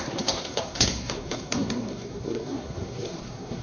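A few scattered claps and taps, the loudest about a second in, as applause dies away, followed by low murmuring voices from the audience.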